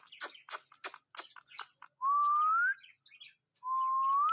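Indian ringneck parrot whistling twice, each a long steady whistle that rises at the end, after a run of quick clicks at about three a second.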